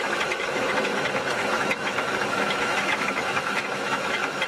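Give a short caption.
Traditional Nepali water mill (ghatta) running, its water-turned millstone grinding barley with a steady rapid clatter.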